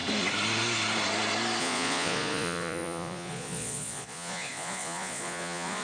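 Rally car engines at full throttle: a four-cylinder turbocharged engine climbs steadily in pitch as the car accelerates past. About two and a half seconds in, a second rally car takes over, its engine note rising and falling through the gears, with a high steady hiss for a few seconds.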